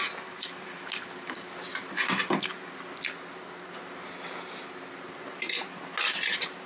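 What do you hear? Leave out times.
Close-up eating sounds: chewing mouthfuls of chowmein noodles and momo dumplings, with a steel fork tapping and scraping on a steel plate in many short sharp clicks. A faint steady hum lies underneath.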